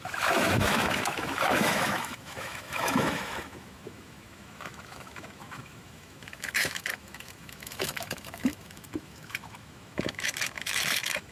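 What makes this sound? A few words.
water splashing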